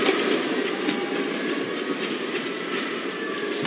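Badminton rally: several sharp racket strikes on the shuttlecock, irregularly spaced, over a steady noise of the arena crowd.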